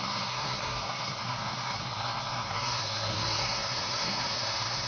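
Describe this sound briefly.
Induction motor with combined 'Slavyanka' windings running at high speed on a test bench.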